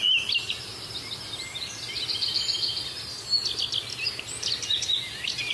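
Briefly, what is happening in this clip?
Songbirds singing.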